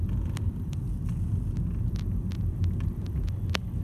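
Steady low road and engine rumble inside a moving car's cabin, with a few light clicks, the sharpest near the end.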